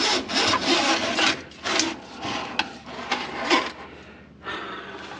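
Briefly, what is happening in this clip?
An electric drain auger's motor runs steadily, clearing a grease-clogged kitchen drain line.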